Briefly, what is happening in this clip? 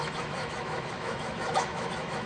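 Small round file rasping in short, light strokes inside the curve of a cast metal buckhorn rear sight clamped in a vise, clearing a burr left from the casting.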